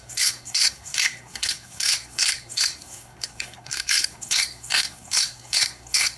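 Hand-twisted pepper mill grinding peppercorns over a pot, a steady run of short rasping ratchet strokes at about three a second, stopping near the end.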